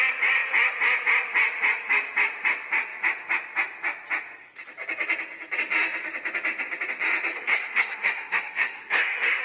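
Handheld duck call blown in a live duck calling contest routine: fast, continuous runs of quacks, several a second, that sound just like a duck, with a brief break about four and a half seconds in.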